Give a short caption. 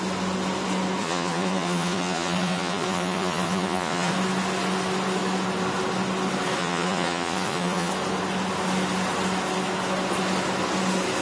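Popcorn production-line machinery running steadily: a constant low motor hum under an even rushing noise.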